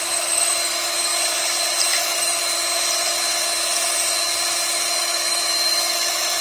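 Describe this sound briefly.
Miyako HM-320 electric hand mixer running on speed 1, its motor giving a steady whine as the wire beaters whisk raw eggs in a bowl.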